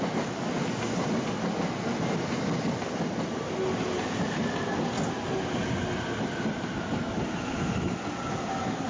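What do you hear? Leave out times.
Electric commuter train running on rails at the platform, a loud steady rumble of wheels on track.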